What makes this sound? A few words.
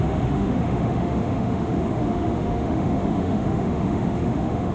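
vehicle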